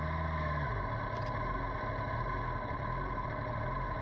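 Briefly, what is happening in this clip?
Sport motorcycle engine running steadily at low speed.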